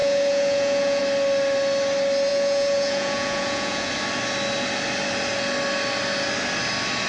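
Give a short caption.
CNC router spindle carving a relief pattern into a board, running with a steady whine over the rush of its dust-collection blower.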